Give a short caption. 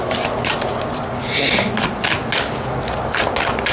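A deck of tarot cards being shuffled by hand, overhand style: a steady run of irregular soft card taps and flicks.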